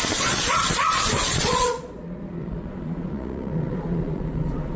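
Pressure cooker venting steam with a loud, high hiss that cuts off suddenly about two seconds in.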